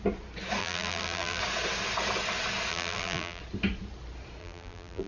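Kitchen sink tap running water into a bowl for about three seconds, then shut off. A few light knocks come before and after.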